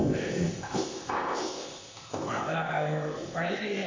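A single thump about a second in, fading away, as something is knocked or set down on a desk, followed by a man speaking.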